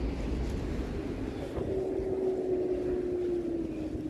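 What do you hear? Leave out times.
Street traffic on a city avenue.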